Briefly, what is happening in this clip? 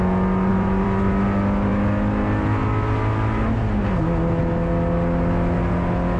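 Race car engine heard from inside the stripped cabin under steady load.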